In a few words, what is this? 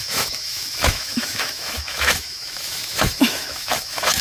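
footsteps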